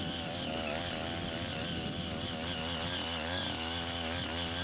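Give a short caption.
The 5 HP engine of a small walk-behind power tiller running steadily at high throttle while its six rotary tilling blades churn through weeds, its note wavering a little.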